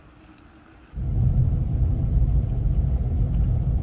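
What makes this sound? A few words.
car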